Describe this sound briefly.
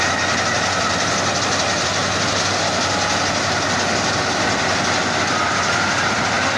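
Standard combine harvester running steadily while cutting a rice crop: the constant drone of its engine under a dense mechanical clatter from the header and threshing works.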